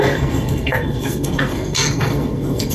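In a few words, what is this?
water tap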